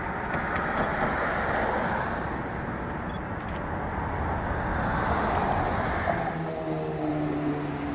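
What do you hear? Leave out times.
Steady roar of a Boeing C-17 Globemaster III's four Pratt & Whitney F117 turbofans as it flies low overhead, mixed with road traffic noise.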